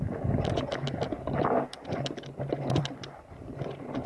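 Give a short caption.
Mountain bike rattling and clattering over a rough, leaf-covered forest trail: rapid, irregular knocks and clicks over tyre rumble, coming in uneven surges.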